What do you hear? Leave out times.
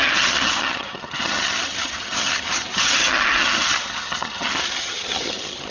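Soaked, soapy bath sponge squeezed over and over in gloved hands: wet squelching and crackling lather.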